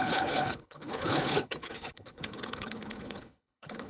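Electric domestic sewing machine edge-stitching a folded heavyweight linen pocket flap, running in about four short runs with brief stops between: a steady motor whine over rapid needle ticking. The pitch rises as the first run starts, and the later runs are quieter.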